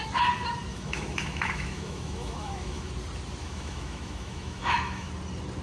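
A dog barking: one bark about half a second in and another short bark near the end, with a few sharp clicks between them.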